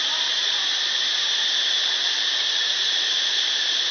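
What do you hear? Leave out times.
Steady chorus of insects in the trees, a continuous even buzzing drone with no breaks.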